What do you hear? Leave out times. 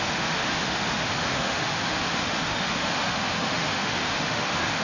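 Waterfall on Johnston Creek.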